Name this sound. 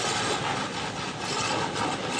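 machinery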